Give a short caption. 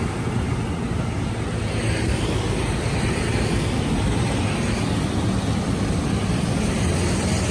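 Wind buffeting a phone's microphone on a moving bicycle: a loud, steady rushing with a fluttering low rumble, mixed with the noise of motorcycles and road traffic.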